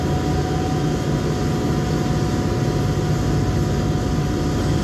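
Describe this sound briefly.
Renfe Cercanías commuter train heard from inside the carriage while under way: a steady rumble of running gear and wheels on rail with a constant motor whine.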